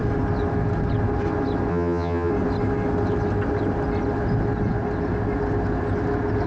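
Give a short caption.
Armored military vehicle running on the move, heard from its open gun turret.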